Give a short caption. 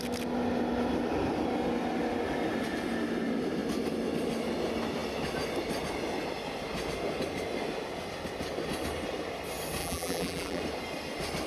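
JR EF64 electric locomotive hauling a long container freight train past, with the steady rolling rumble of the wagons' wheels on the rails throughout.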